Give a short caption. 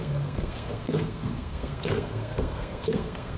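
A ball of stoneware clay being kneaded and pressed down by hand on a plaster wedging slab.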